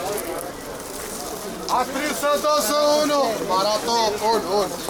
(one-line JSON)
{"title": "Mercat dels Encants Vells", "date": "2011-02-11 12:03:00", "description": "Emblematic open-market of junk, old-kind objects and clothes.", "latitude": "41.40", "longitude": "2.19", "altitude": "15", "timezone": "Europe/Madrid"}